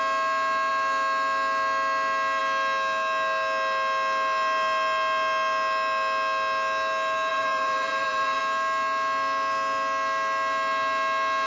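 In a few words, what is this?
warning siren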